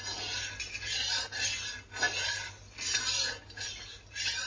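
Flat spatula scraping around the inside of a kadhai (wok) to spread a thin layer of hot oil, in about seven quick back-and-forth strokes.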